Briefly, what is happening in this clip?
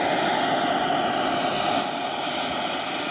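Radio-controlled scale Kamov Ka-32 model helicopter flying a low pass.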